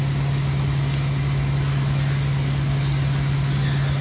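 A steady, low-pitched mechanical hum, unchanging throughout, as from a motor or fan running in the workshop.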